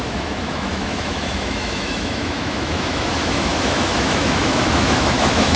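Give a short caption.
Freight train's autorack cars rolling past close by: a steady rumble of steel wheels on rail with clickety-clack over the joints, swelling louder several times as cars go by.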